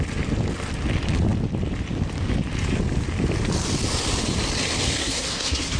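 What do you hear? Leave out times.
Heavy wind buffeting the microphone of a handlebar camera on a mountain bike descending fast, mixed with the rumble and chatter of the tyres over a loose gravel track.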